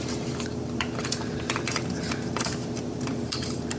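A folded paper origami model being handled and pressed between the fingers: faint, scattered crinkles and small taps, a few sharper ones standing out. A steady low hum runs behind them.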